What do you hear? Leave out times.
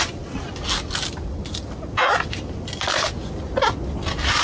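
Coconut husk being split and torn away on a metal husking stake.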